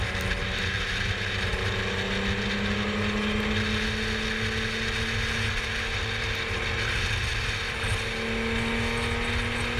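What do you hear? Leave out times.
Formula Yas 3000 single-seater race car engine running under load over a constant loud rush of noise.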